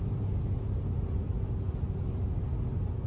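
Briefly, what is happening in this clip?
Steady low rumble of road and engine noise inside a moving car's cabin at speed: tyres on tarmac with a faint even hum.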